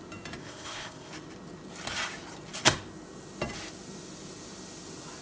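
Nylon slotted spatula scraping across a nonstick frying pan and knocking against it as it slides under a naan: a short scrape about one and a half seconds in, then a sharp knock and a lighter one just after.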